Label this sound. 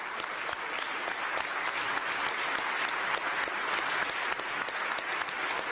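applause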